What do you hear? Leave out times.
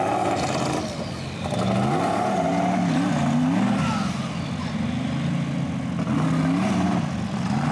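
Mega truck engine revving hard and backing off over and over.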